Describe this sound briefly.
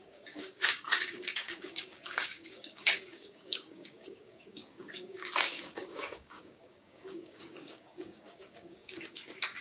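Crisp, hollow fried panipuri shells being cracked open and crunched and chewed.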